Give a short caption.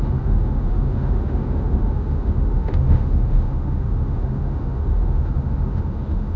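Steady low rumble of a car's engine and tyre road noise, heard from inside the moving car's cabin.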